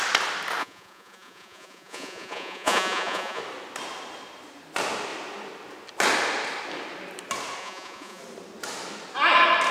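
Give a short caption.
Badminton being played in an echoing indoor hall: sharp clicks of rackets striking the shuttlecock, over the voices of players and onlookers.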